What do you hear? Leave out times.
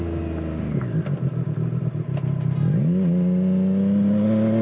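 The inline-three engine of a 2017 Triumph Street Triple 765 RS, through a Scorpion Serket carbon exhaust, heard from the rider's seat while riding.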